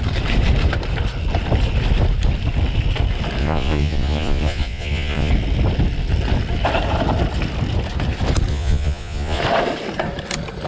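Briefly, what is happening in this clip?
Wind rushing over the microphone of a mountain bike riding fast down a bumpy dirt forest trail, with the bike's rattle over the ground and scattered sharp clicks and knocks.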